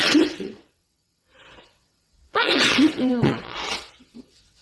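A young woman sneezing twice into a tissue, once right at the start and again about two and a half seconds in; the second sneeze is longer and voiced. The sneezes come from allergic rhinitis.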